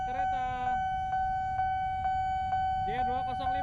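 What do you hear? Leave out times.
Railway level-crossing warning alarm sounding a steady pulsing tone while an electric commuter train passes with a rising rumble of wheels on rails.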